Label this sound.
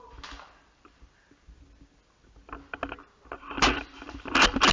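knocking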